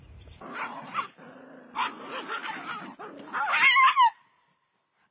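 A few sharp clicks, then a dog yipping and barking in short pitched calls, ending in a loud, wavering high yelp that falls and cuts off suddenly about four seconds in.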